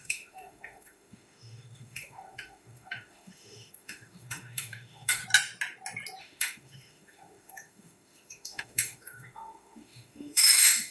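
Steel spoon stirring in a glass of spiced water, tapping and clinking lightly against the glass in scattered small ticks, with one louder clatter near the end.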